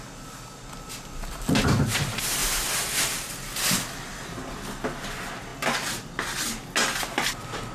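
Kitchen handling sounds of food preparation: a heavy knock about two seconds in, followed by a second or two of rustling, then scattered sharp clicks and clatters of utensils and containers.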